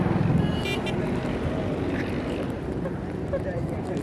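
Street traffic noise: vehicle engines running close by in a steady low rumble, with a brief higher-pitched pulsing sound about a second in.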